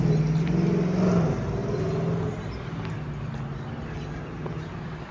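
Motor vehicle engine humming on the street, loudest in the first second or so and gradually fading over the next few seconds as it moves off.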